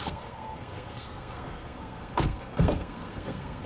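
Car door of a 2018 Nissan Kicks shut with two heavy thumps about half a second apart, over a steady background hiss.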